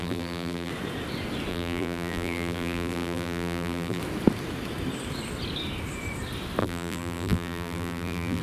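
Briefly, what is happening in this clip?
Steady gentle rain falling in woodland.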